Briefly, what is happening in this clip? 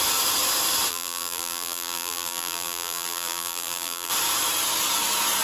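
Large band sawmill cutting through a teak log.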